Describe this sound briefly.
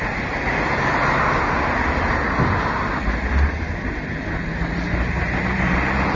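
Engine and road noise inside a moving city bus.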